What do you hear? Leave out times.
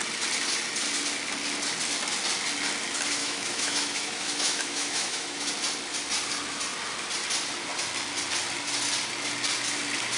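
Model electric locomotive, a miniature of the Companhia Paulista 'Baratinha' GE B-B, running with a coach on a model railroad: a steady motor hum with wheel noise on the track.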